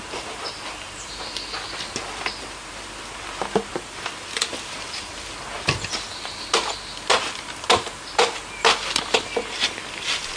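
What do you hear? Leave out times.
A hand tool struck repeatedly against a tulip poplar log, chopping and knocking off its thick bark.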